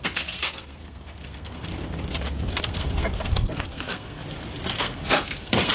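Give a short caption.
Window glass being smashed out of an old window frame with a long-handled pick: repeated blows, panes breaking and shards crashing down.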